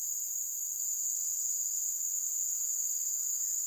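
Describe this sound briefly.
Steady chorus of insects: a continuous, shrill, high-pitched drone that never breaks.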